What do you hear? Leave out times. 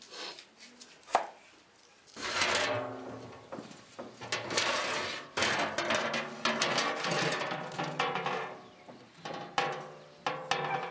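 A large knife chopping onions on a wooden cutting board.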